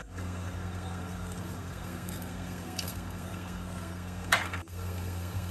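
A metal spatula stirs sliced onions frying in a large aluminium pot, scraping and clinking against the pot, over a steady low hum. There is one loud clank about four and a half seconds in.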